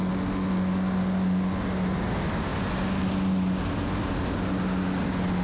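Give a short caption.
Small single-cylinder piston engine of an RC model airplane running in flight, heard up close from a camera mounted on the plane, with wind rushing over the microphone. The engine note holds steady, dipping and rising slightly a few times as the throttle changes.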